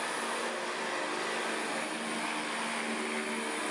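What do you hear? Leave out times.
1970 Hoover Convertible upright vacuum cleaner running, its motor giving a loud, steady whine over a rush of air as it is pushed back and forth over carpet.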